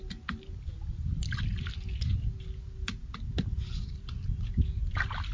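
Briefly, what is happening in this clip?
Hands pressing and patting damp soil, with scattered small crackles and clicks of crumbling clay. A faint steady hum comes and goes beneath it.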